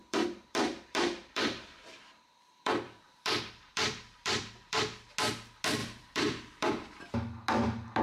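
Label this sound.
hammer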